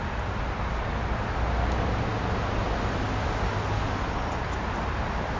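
Steady city street traffic noise, a low rumble that swells a little between about one and four seconds in.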